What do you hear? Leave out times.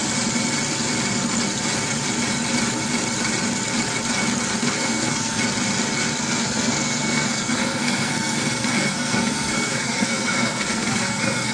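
GS260 metal-cutting band saw running, its blade cutting through a metal bar with coolant flowing over the cut: a steady mechanical whir with a few constant ringing tones.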